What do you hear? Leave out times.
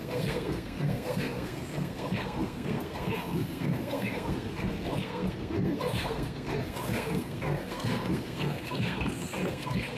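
Paper cup forming machine test-running at about 68 cups a minute: a steady, dense clatter of rapid mechanical clicks from its indexing turret and moulds.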